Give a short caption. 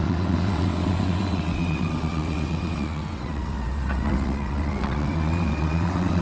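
DISD SD300 wheel loader's diesel engine running under load as it pushes dirt, with a wavering high whine over the low engine drone.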